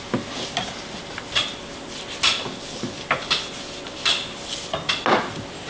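Irregular clicks and clacks of a screwdriver and small hard parts being picked up, set down and worked on a countertop, with one sharper knock about five seconds in.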